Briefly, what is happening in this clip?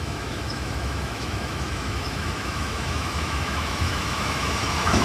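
ITX-Saemaeul electric multiple-unit train approaching and running along the platform. A faint rumble builds slowly.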